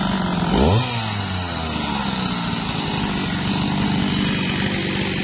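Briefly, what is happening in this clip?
Husqvarna 395XP two-stroke chainsaw ripping lengthwise along a sengon log.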